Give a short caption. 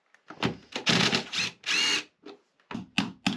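A DeWalt 18V cordless driver runs in short bursts to undo clamp nuts.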